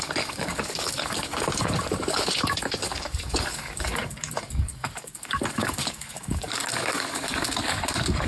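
Footsteps crunching on a loose, stony trail while a mountain bike is pushed uphill over rocks, with irregular clicks and knocks from the stones and the bike.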